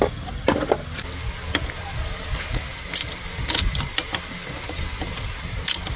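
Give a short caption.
Hand tools working on old motorbike parts: irregular sharp metallic clicks and taps, some in quick runs, over a low steady rumble.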